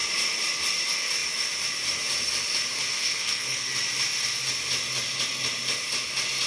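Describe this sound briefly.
Large sawmill band saw running and cutting lengthwise through a timber plank: a steady, high-pitched whine and rasp, with a brief knock late on.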